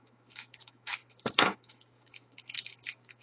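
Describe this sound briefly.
Scissors cutting open a trading card pack: sharp snips and clicks.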